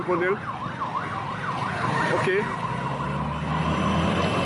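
A siren yelping in quick rises and falls, several a second, for about the first second and a half, over steady outdoor background noise with a low rumble; a brief voice cuts in about two and a half seconds in.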